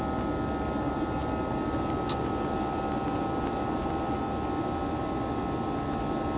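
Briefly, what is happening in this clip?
Cabin noise of a jet airliner in its climb after takeoff, heard from a window seat: a steady drone of the turbofan engines and rushing airflow.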